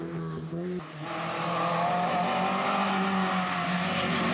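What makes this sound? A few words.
rally car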